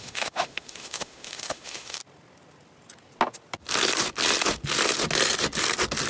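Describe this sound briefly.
Hands squeezing and kneading slime: dense crackling, clicking and squelching.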